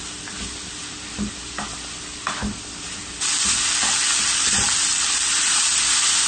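Wooden spatula stirring and scraping ash gourd and coconut stir fry in a frying pan, with a few light knocks against the pan, as the dish is cooked dry of its last moisture. A sizzling hiss comes in suddenly about halfway through and keeps on.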